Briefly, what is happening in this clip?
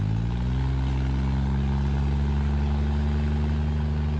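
Diesel engines of two John Deere tractors, a 5050 D and a 5039, running hard under load as they pull against each other in a tug of war.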